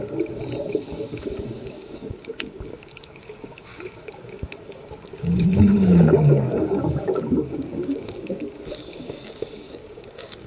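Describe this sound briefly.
Underwater scuba breathing.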